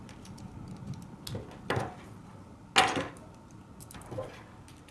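A few small clicks and knocks of crocodile-clip and banana-plug leads and a lamp holder being handled and clipped together on a tabletop, the sharpest knock about three seconds in.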